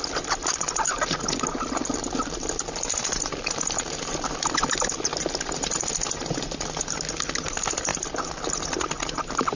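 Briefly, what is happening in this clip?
Bats chittering.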